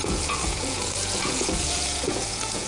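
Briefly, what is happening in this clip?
Sliced onions sizzling in oil in a metal pot, stirred with a wooden spoon that scrapes and knocks against the pot.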